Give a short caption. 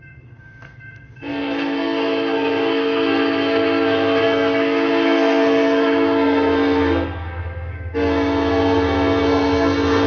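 Railroad grade-crossing bell ringing steadily over the low rumble of an approaching diesel freight train.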